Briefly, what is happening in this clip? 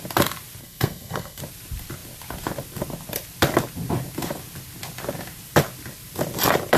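Small plastic toys handled and set down on a cardboard box.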